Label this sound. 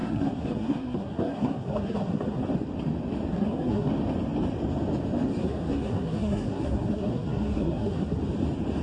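freight train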